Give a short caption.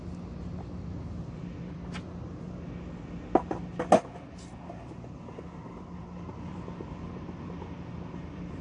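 Skateboard on concrete during trick attempts.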